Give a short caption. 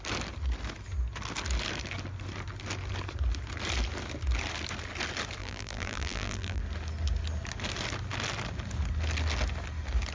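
Polythene bag crinkling and boiled paddy straw rustling as hands pack the straw tightly into the bag, with irregular crackles throughout over a low rumble.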